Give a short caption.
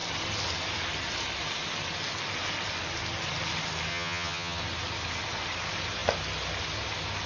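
Rice-flour dough patties sizzling in a pan of hot oil at medium flame: a steady, even crackling hiss of deep-frying, with a couple of faint clicks.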